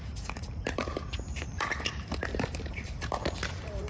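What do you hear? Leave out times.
Pickleball paddles striking the plastic ball and the ball bouncing on the hard court: sharp pops at irregular intervals, a couple of dozen across the stretch, with faint talk in between.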